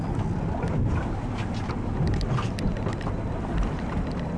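Small boat's outboard motor running steadily, with wind buffeting the microphone and water splashing; a thump about half a second in.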